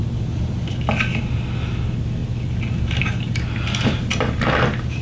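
Small plastic clicks and rustling as a wiring-harness connector on a 3D printer's extruder assembly is worked loose by hand, a few light ticks spread through, over a steady low hum.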